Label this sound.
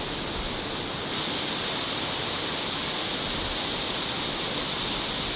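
background hiss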